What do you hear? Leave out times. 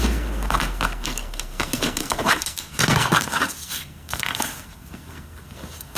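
Hard plastic LEGO Technic pieces being handled and pressed together: scattered sharp clicks and light rustling.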